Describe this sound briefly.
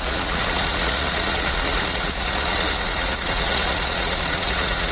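Mercedes-Benz OM651 four-cylinder twin-turbo diesel running steadily under light load as the car rolls along, heard through a microphone in the engine compartment.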